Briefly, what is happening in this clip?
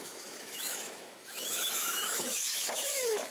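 Radio-controlled monster truck's motor whining up and down with the throttle.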